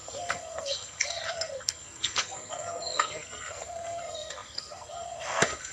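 Birds calling: a steady run of short, even notes repeating about twice a second, with higher chirps among them and a sharp click a little before the end.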